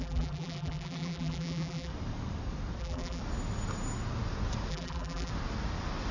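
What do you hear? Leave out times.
City street traffic.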